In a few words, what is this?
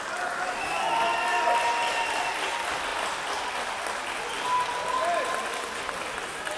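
crowd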